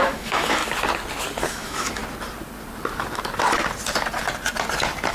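Cardboard packaging being handled: short rustles and light taps as a small black cardboard box is lifted out of a box and turned in the hands. There are a few near the start, a quieter pause, then more from about two-thirds of the way through.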